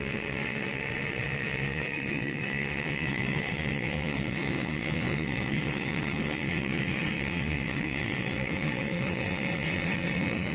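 Motorcycle engine running at cruising speed with steady road and wind noise from riding along an open road, the engine note rising slowly a little.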